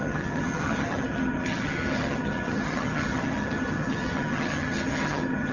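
Vari*Lite VL4 moving light's pan and tilt motors running as the head swings to a new position, a steady mechanical whir.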